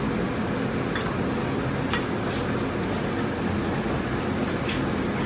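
Steady hum of commercial kitchen equipment, with one sharp click a little over one and a half seconds in and a few faint taps as pico de gallo is spooned from a ramekin onto a burger.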